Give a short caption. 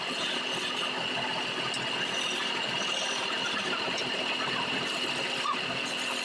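Wood lathe running with a steady high whine.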